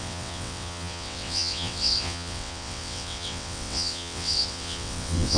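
Birds chirping in short bursts over the low, steady rumble of an approaching diesel railcar. Near the end a burst of loud knocking, typical of the wheels crossing rail joints, comes in as the railcar draws closer.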